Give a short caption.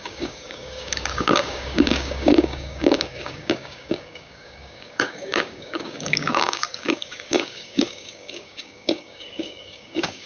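Slate pencils being bitten and chewed.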